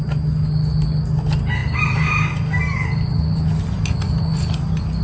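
A rooster crows once, a call of a little over a second near the middle, over a steady low hum. Light metal clicks come as a hex key turns the bolts on the muffler of a small two-stroke engine.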